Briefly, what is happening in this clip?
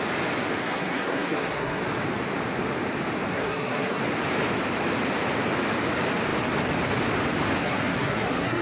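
Surf washing onto a sandy beach: a steady rush of waves that swells and eases gently.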